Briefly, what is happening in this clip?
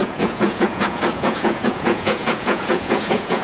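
Steam locomotive working under steam as it hauls a train of coaches past.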